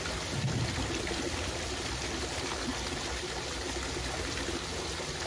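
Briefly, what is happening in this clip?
Small waterfall of water spilling over a mossy stone wall and splashing into the channel below: a steady rush of falling water.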